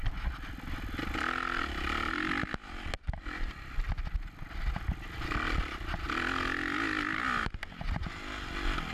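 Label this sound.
dirt bike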